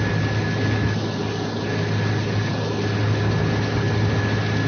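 A pilot boat's engines running steadily underway: a deep, constant drone with a thin steady whine above it and a rushing haze of water and wind.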